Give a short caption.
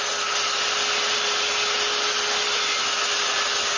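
Circular saw running under load, its blade cutting through a wooden board at a bevel. Steady motor and blade noise throughout.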